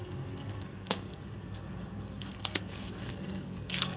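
Plastic film wrapped around a parcel crinkling as it is handled, with a few sharp ticks about a second in and again near three seconds, and a louder crackle near the end. A steady low hum runs underneath.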